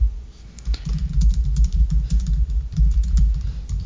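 Typing on a computer keyboard: a fast, steady run of keystrokes.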